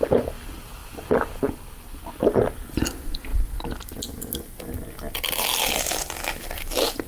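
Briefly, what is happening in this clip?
Close-miked chewing of a Japanese corn dog (American dog): a dense run of small crunching, wet mouth clicks from the fried batter.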